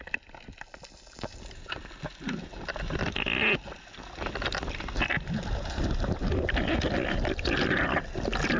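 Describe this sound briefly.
Water gurgling and rushing around an action camera held underwater, heard as a muffled, continuous churn with a heavy low rumble.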